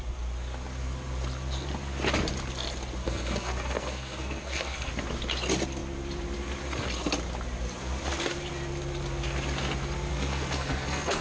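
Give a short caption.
Jeep Wrangler Rubicon engine running steadily at low revs while rock crawling, with scattered sharp knocks and clicks as the tyres and chassis work over the rock.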